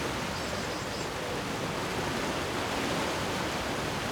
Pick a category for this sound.
Sound effects > Natural elements and explosions